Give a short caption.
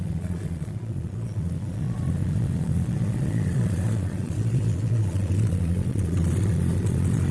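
Motorcycle engines running close by in street traffic.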